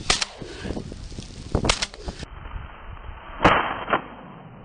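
Shotgun fired three times at ducks overhead, the shots about a second and a half apart.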